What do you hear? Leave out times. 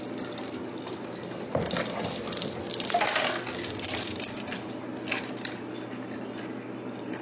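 Clear plastic hamster ball, with a small ball loose inside, rolling and knocking on a hardwood floor as kittens bat it.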